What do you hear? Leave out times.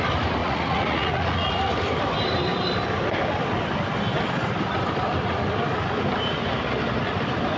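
Steady noise of dense street traffic.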